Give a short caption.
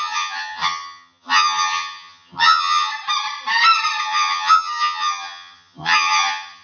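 A goose call blown by hand in a long series of short runs of honks and clucks, each run a burst of quick notes, in imitation of white-fronted geese.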